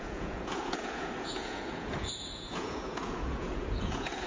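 Squash rally: the ball struck by rackets and hitting the court walls in sharp knocks about once a second, with short squeaks of shoes on the wooden floor.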